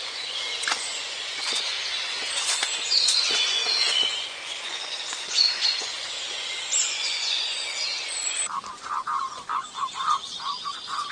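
Outdoor birdsong, with many small birds chirping and whistling over one another. About eight and a half seconds in it cuts to an amphibian croaking in rapid, uneven pulses.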